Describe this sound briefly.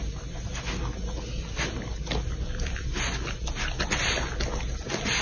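Two golden retrievers, an adult and a puppy, licking and chewing at a soft cake.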